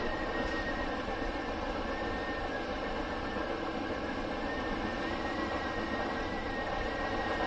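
Hankyu 5000 series electric train running at steady speed, heard from inside the driver's cab: a continuous rumble of wheels on rail with a faint high whine.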